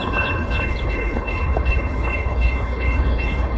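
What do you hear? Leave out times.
Railroad grade-crossing bell ringing steadily as the crossing signals warn of an approaching train, over a constant low rumble.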